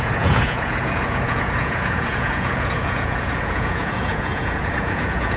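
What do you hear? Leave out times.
Boat engine idling while the boat is steered slowly at low speed.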